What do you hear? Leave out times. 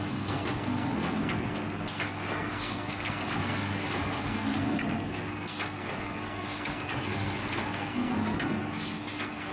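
Automatic paint roller finishing machine running: a steady hum of motors and rotating brushes.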